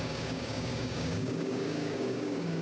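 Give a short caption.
Ford 427 Windsor stroker V8 running on an engine dynamometer.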